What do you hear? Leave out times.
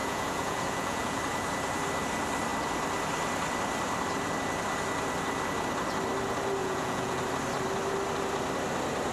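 Steady road-vehicle noise.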